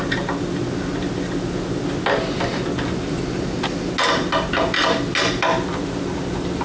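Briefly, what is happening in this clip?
Scattered light clicks and taps of a screwdriver and small screws on the NAS's metal case, as the screws holding the top cover are undone.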